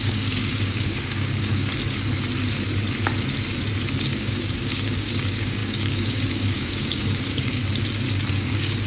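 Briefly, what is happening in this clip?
Asparagus, cherry tomatoes and red onion sizzling in oil in a frying pan: a steady frying hiss with scattered small pops, over a steady low hum.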